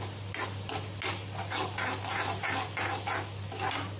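Steel spatula scraping and stirring thick masala gravy around a kadai, about three or four quick strokes a second, as the just-added dried fenugreek leaves are mixed into the frying masala.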